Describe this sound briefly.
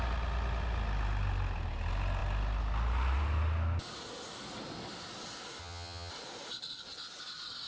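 International 686 tractor engine running steadily while the tractor is driven.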